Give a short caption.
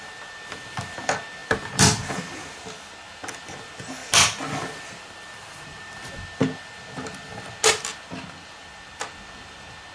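Plastic K'Nex rods and connectors clicking into place and clacking against a wooden tabletop: a dozen or so sharp, irregular clicks, with a faint steady high hum underneath.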